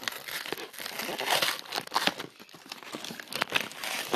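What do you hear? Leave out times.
Packaging being crinkled and torn open by hand as a toy blaster's stock is unwrapped.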